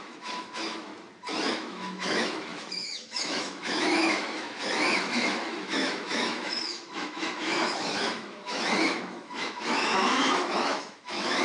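Tamiya Blackfoot RC monster truck's electric motor and gears whining in repeated bursts, pitch rising and falling with each squeeze of the throttle.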